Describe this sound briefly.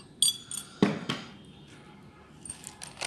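Small clinks and knocks of a glass spice jar being handled while spice is added to the flour.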